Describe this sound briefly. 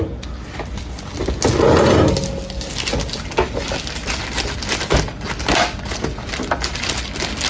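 Plastic bag crinkling and crackling as it is peeled off a clear plastic mini-hoop backboard, in scattered sharp crackles.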